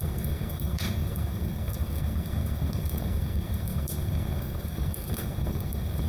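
Wood fire burning in an open fireplace: a quiet, steady low rumble of flame with scattered sharp crackles and pops, the loudest about half a second in.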